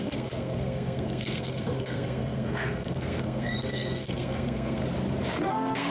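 A plastic straw poked through the domed plastic lid of a cup and worked into a thick smoothie: scattered clicks, crinkles and squishing over a steady low hum.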